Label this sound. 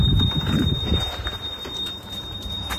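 tone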